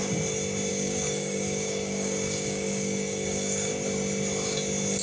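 A steady electrical hum with a buzz in it, even throughout, with one short click near the end.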